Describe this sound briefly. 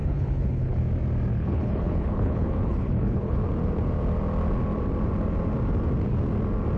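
Ducati V4 Pikes Peak motorcycle engine running under way at a steady road speed, its pitch shifting only a little, with wind rushing over the rider's microphone.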